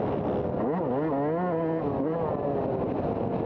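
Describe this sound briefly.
Motocross bike engine heard close up from the bike itself, its pitch climbing and dropping back over and over as the rider works the throttle.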